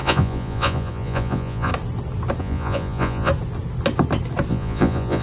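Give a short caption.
Hand screwdriver tightening the mounting screws of an old-work electrical box in drywall: irregular small clicks and ticks as the screws turn and the clamp draws the box tight.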